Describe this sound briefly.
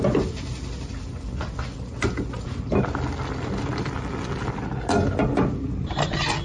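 Cookware clatter.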